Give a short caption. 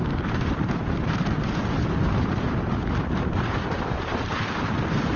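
Wind buffeting the microphone over water rushing and splashing along a boat's hull as it cuts through choppy sea.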